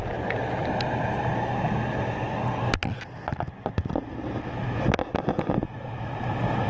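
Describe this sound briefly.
Muffled underwater sound heard by a GoPro in its housing beneath a swimming pool's surface: a steady low rush of water with a faint low hum, broken by several sharp knocks and clunks as the camera is handled.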